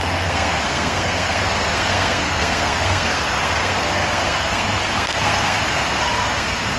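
Steady outdoor background noise: an even hiss with a low hum underneath and no distinct events.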